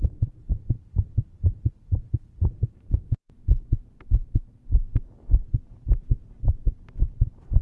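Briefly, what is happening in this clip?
Human heartbeat heard through a stethoscope, beating fast and irregularly with skipped beats (PVCs) after heavy caffeine and straining.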